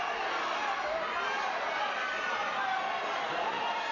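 Spectators at a kickboxing bout shouting and chattering in a steady crowd hubbub, with faint scattered calls and no distinct punch or kick impacts standing out.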